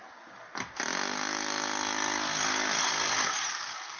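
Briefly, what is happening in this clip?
Electric demolition hammer chiseling through a concrete floor, loud and continuous in several long runs with short pauses between them.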